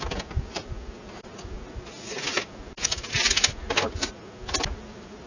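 Scattered clicks, rattles and short rustles of handling as a steel tape measure is worked along a vinyl window frame.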